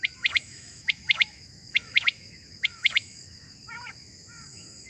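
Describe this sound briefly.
Caged decoy quails (batair) calling to lure wild quail.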